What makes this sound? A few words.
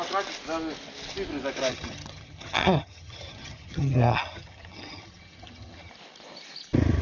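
motorcycle engine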